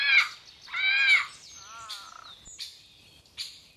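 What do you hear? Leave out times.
Parrot calling: a string of loud, shrill chirps and warbling calls, each rising and falling in pitch.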